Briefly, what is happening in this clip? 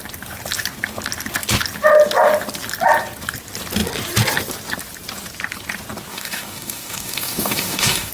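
German Shepherd puppies licking, smacking and chewing wet puppy mush from a hand, a steady patter of small wet clicks, with short high puppy whimpers in a few brief clusters.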